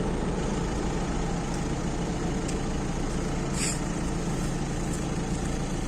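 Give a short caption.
Car engine idling steadily at a level crossing while the barrier arms rise.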